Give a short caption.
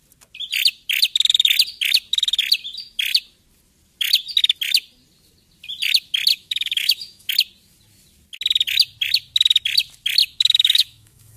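Female prenjak calling.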